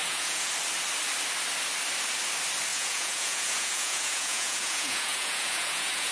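Steady rain falling: an even, unbroken hiss of rainfall.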